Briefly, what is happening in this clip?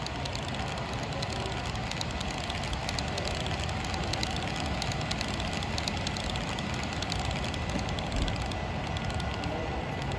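HO scale model passenger train running past, its wheels making rapid fine clicks on the track joints over a steady running noise.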